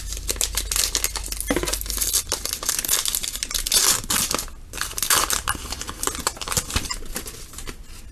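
A baseball-card pack's wrapper being torn open and crinkled by hand: an irregular run of crackles and rips, loudest about halfway through and thinning out near the end.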